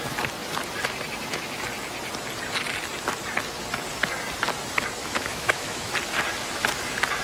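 Footsteps of a person running on sand and dirt ground: a quick, irregular series of light, sharp steps over a steady outdoor hiss.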